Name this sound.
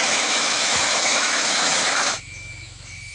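water pipe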